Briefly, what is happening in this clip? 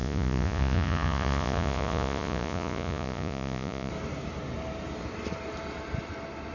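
First Great Western HST (InterCity 125) passing at speed.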